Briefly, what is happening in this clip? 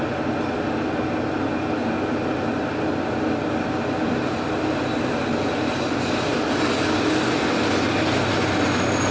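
Sanriku Railway diesel railcar standing at a station with its engine idling, a steady hum.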